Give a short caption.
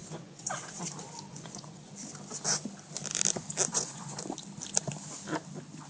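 Chihuahua puppies giving short squeaks and yelps while they wrestle, with the scuffle and rustle of their bedding.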